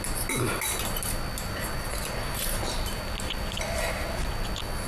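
Forks and spoons clicking and scraping against ceramic plates and a bowl as noodles are twirled up and eaten, a scatter of short sharp ticks.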